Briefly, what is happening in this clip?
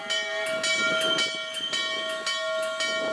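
Norfolk & Western 611's locomotive bell ringing in a steady rhythm, struck over and over, as the Class J 4-8-4 steam locomotive rolls slowly in.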